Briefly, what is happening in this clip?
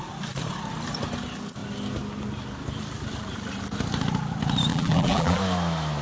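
Two-stroke 300 cc trials motorcycle, a TRS Raga Racing 300, revved in short sharp bursts, each rising and falling in pitch, as it is ridden over rocks.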